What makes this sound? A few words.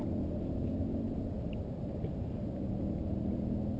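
fish splashing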